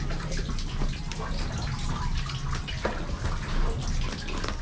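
Water trickling and splashing into a shallow rock pool, a busy, irregular patter, with a steady low rumble underneath.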